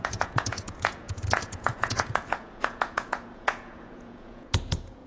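Typing on a computer keyboard: a quick, uneven run of key clicks. After a short pause come a few heavier, deeper key strikes near the end.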